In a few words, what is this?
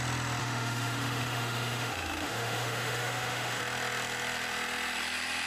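reciprocating saw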